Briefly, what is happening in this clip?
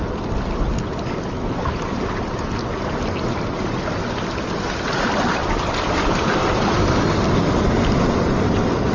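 Wind buffeting the microphone over small sea waves washing against shoreline rocks: a steady rushing noise.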